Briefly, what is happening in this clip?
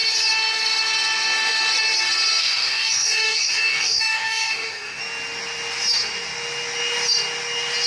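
CNC router cutting into a wooden board: the spindle runs with a steady whine while the bit rasps through the wood.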